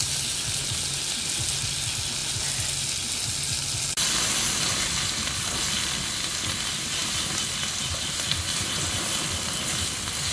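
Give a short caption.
Chicken legs sizzling on hot stone slabs: a steady, dense sizzle whose character shifts abruptly a few times.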